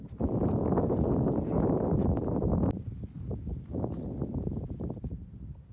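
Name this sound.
wind noise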